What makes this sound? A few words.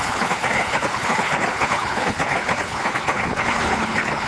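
train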